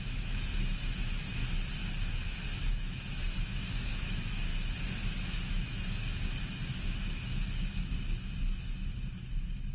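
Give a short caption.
Peugeot 106 driving at a steady pace, heard from a camera fixed to the outside of the car: a steady rumble of wind on the microphone over the engine and tyre noise.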